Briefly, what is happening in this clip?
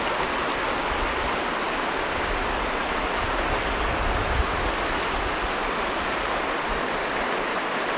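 Shallow rocky river running steadily over stones, an even rushing.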